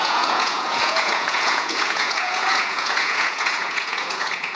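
Congregation applauding, a dense wash of clapping that holds steady and starts to fade near the end.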